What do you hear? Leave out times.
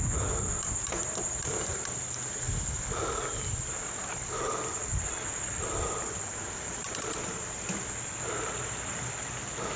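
Insects, crickets by their tags, trilling in a steady high drone. Three short clusters of sharp clicks cut in.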